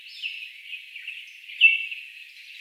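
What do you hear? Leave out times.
A dense, unbroken chorus of many birds chirping and calling over one another, thin and high-pitched, with a few louder calls standing out.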